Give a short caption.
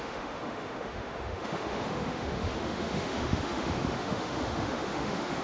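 North Sea surf breaking on a sandy beach.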